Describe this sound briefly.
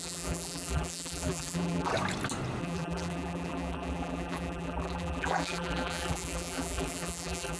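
Steel blade of a 210 mm Hatsukokoro gyuto being stroked rapidly back and forth on a wet 3000-grit whetstone: a steady scraping rasp in three long runs with short pauses between them, and a few light clicks in the pauses.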